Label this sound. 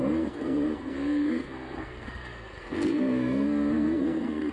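dirt bike engine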